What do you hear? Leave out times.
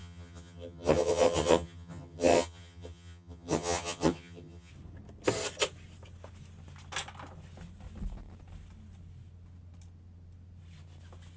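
Cordless drill driving screws through pine battens into the wall in short bursts.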